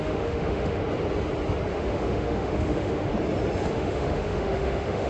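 Steady, even low rumble of city street background noise, with no distinct events.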